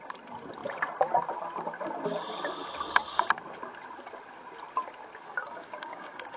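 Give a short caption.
Scuba regulator breathing heard underwater.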